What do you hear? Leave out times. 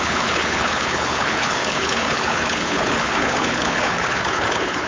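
Liliput model train, the ÖGEG 52.1198 steam locomotive model hauling green passenger coaches, running along the layout's track: a steady rolling rattle of small wheels on model rails, with fine clicks throughout.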